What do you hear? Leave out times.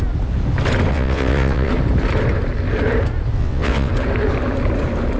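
Hardtail mountain bike rattling and knocking down a rooty trail over a steady low rumble, with the contaminated rear disc brake squeaking almost continuously. The squeak drops out for a moment a few times as the brake is let off.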